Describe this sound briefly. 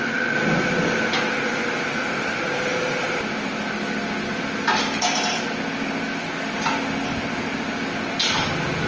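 Steady factory machinery noise in an AAC block plant's cutting section.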